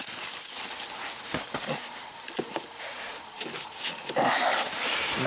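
Handling noise from opening a wooden beehive: rustling, with two sharp knocks close together about one and a half seconds in.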